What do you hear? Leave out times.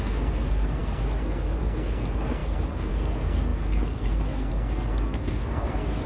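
Heavy trucks' diesel engines idling, a steady low rumble.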